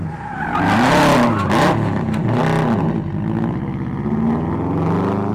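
Subaru Impreza rally car's turbocharged flat-four engine revving up and down repeatedly as the car spins in tight circles. The tires squeal and skid on concrete, loudest about a half to one and a half seconds in.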